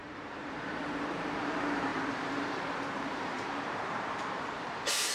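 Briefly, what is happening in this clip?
Keihan 600-series electric train cars at a station.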